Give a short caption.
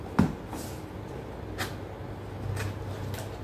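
Cardboard gift boxes being handled: a black box lifted out of a larger box and its flap pulled open, with light taps and scrapes. Two sharp knocks stand out.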